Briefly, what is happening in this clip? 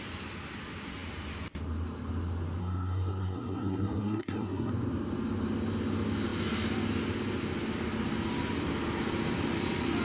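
Steady rumble and hiss of a Boeing 737-800's CFM56 jet engines at taxi power, mixed with the spray of airport fire trucks' water cannons arcing over the aircraft.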